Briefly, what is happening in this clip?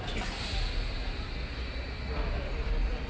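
Ride noise inside an electric shuttle bus on the move: a steady low rumble from the road and the bus body.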